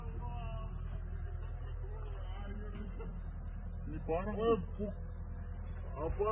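Steady high-pitched chorus of night insects, crickets or katydids, trilling without a break. Faint voices come in twice, about four and six seconds in.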